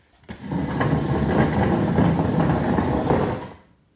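Wooden stool dragged across a tiled floor, a rough scraping that lasts about three seconds and then stops.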